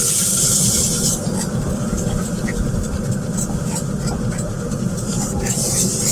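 Trigger spray bottle misting liquid onto meat on a smoker rack: two hissing spells of spraying, each about a second and a half long, one at the start and one near the end.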